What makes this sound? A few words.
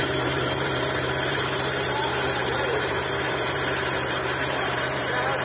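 sawmill engine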